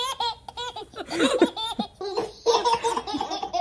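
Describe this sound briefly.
Babies laughing in quick runs of repeated high giggles and belly laughs.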